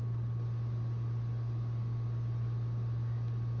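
Room tone: a steady low hum with faint hiss, unchanging throughout, and no distinct sound events.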